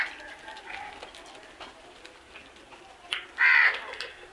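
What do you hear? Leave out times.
House crows cawing.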